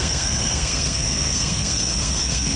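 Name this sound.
cow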